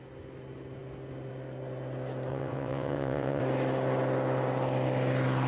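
B-17 bomber's four Wright R-1820 Cyclone radial engines and propellers making a low pass, growing steadily louder as the plane closes in, then cutting off suddenly near the end.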